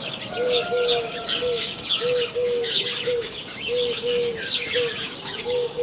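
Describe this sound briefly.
Morning countryside birdsong: small birds chirping constantly.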